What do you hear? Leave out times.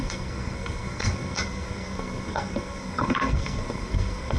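Spoon scooping fine-cut tobacco: a dozen or so irregular small clicks and taps of the spoon against the container, with faint scraping between them.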